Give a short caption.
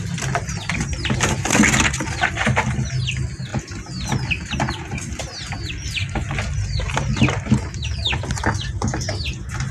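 Caged small birds chirping over and over in short, falling chirps, with several loud bursts of wing flapping and knocking on the wooden cage as quail are put into it.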